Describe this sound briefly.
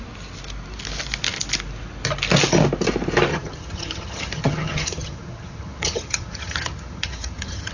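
A foil-lined plastic snack bag crinkles and crackles in the hands and is snipped open with scissors.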